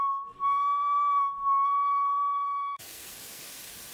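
Coleman Hyperflame propane camp stove whistling a steady, high-pitched tone under a pot of water, a whistle it gives for a while after a pot or pan is first set on the burner. About three seconds in, the whistle cuts off and a steady static hiss takes over.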